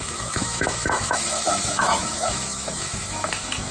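Chopped onion being tipped from a metal bowl into a pot of warm olive oil and garlic, with four sharp knocks against the pot between about one and two seconds in, then a faint steady sizzle as the onion is stirred with a wooden spatula.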